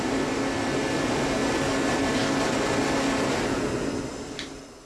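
Garage heater running: a steady noise with a low hum, fading out near the end, with a single light click as it dies away.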